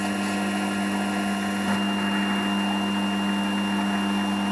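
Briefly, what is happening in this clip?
An electric power tool's motor running at a steady speed with a steady hum.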